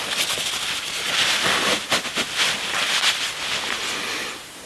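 Rustling of a Pertex nylon shell on a Montane Prism insulated jacket as the wearer moves in it, an irregular soft swishing and crinkling that fades out near the end.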